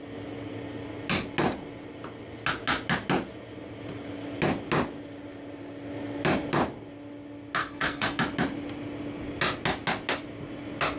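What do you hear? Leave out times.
A mallet striking a carving chisel as it cuts chips from a wooden panel: sharp knocks in quick runs of two to seven, with short pauses between runs.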